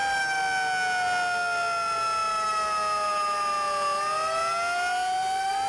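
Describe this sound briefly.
Several fire engine sirens wailing at once.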